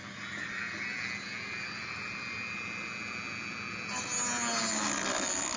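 Corded rotary tool running at high speed with a steady whine. About four seconds in it bites into the handle it is trimming, and the sound becomes much louder and harsher, a grinding cut.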